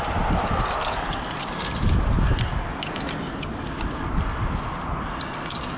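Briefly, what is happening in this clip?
Metal climbing gear, carabiners and cams on a harness rack, clinking and jangling in short irregular clicks as the climber moves, over a low rumbling noise on the microphone.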